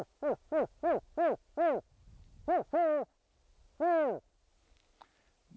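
A man imitating the agitated series call of the California spotted owl with his voice: a rapid run of about seven short barking hoots, a pause, two more, then one longer hoot about four seconds in.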